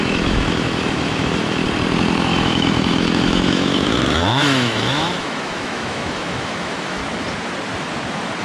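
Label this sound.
chainsaw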